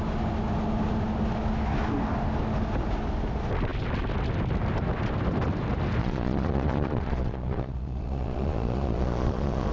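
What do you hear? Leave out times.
Engine and road noise inside the cab of an older vehicle cruising on the highway, with wind rushing on the microphone.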